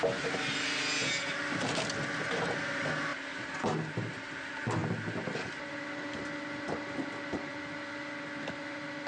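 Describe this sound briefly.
Firewood processing machinery running with a steady motor hum, its saw cutting through logs with a high whine that comes in briefly a few times. Split pieces of firewood clatter and knock as they drop.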